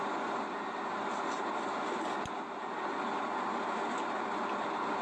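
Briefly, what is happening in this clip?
Steady running noise of heavy equipment's engine at a work site, an even drone with no change in pace.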